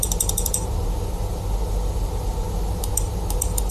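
Quick runs of small clicks from a computer mouse: about eight in rapid succession in the first second, then a few more near the end, over a steady low hum.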